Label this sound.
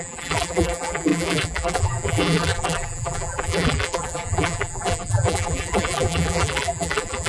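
bamboo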